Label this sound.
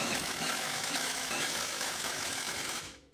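impact wrench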